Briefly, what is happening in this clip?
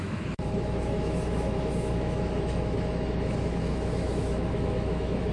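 Steady drone of a running vehicle engine, with a low rumble and a few fixed steady tones.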